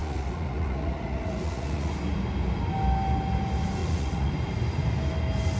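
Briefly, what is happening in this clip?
A JR Shikoku 7200 series electric train pulling into the station: a steady low rumble of wheels on rail that grows louder as it draws alongside.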